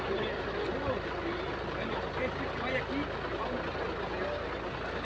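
Several men talking indistinctly over one another, with a steady low engine rumble underneath.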